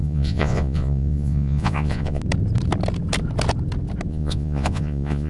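Small clicks and taps of plastic and metal as the Xbox Series X's disc drive connectors are popped off and the drive is lifted out of the console, over a steady low hum. A sharp click comes at the start, and a quick run of light clicks and knocks follows from about one and a half seconds in.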